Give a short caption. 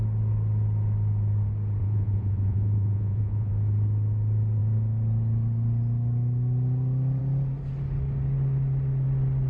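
Turbocharged Mitsubishi 4G63 inline-four of a first-generation Eagle Talon, heard from inside the cabin while driving.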